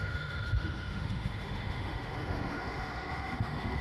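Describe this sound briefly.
Steady hall noise with a faint, high, steady whine from model trains running on the layouts.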